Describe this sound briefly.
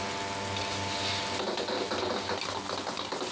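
Restaurant kitchen at work: metal utensils clanking against pots and pans, with running water and sizzling, over a steady hum.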